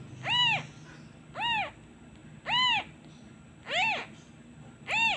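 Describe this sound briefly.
Very young orphaned kitten crying.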